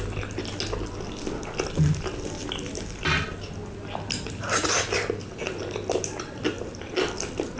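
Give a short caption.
Close-miked chewing and wet mouth smacks from eating pakhala bhaat (water-soaked rice) mixed by hand, with scattered sharp clicks and occasional crunches.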